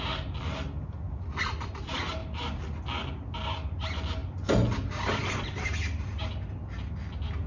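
A metal hitch-mounted bike tray being worked by hand as a bike is clamped in: a run of short scrapes and clicks, about two a second, with one sharp clack nearly five seconds in.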